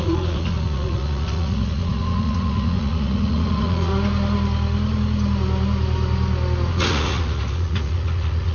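Backhoe loader's diesel engine running steadily while it works, with a short burst of hiss about six and a half seconds in.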